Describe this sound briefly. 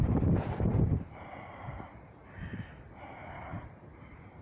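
Rough rumbling wind and handling noise on a phone's microphone while walking.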